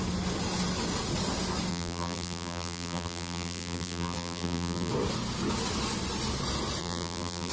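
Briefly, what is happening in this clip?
High-pressure water jet hissing steadily as it sprays a tractor's tyres and body, with a low machine hum beneath.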